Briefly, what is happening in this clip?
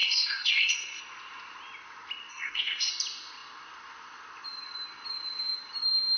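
Two male common nightingales counter-singing, taking turns with short strophes and answering each other with near-identical ones. Several are whistled strophes of repeated notes.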